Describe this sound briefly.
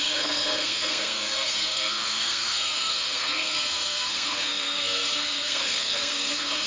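Angle grinder switching on and grinding steadily into a welded-on steel bracket on a tractor frame, a loud continuous hiss of disc on steel.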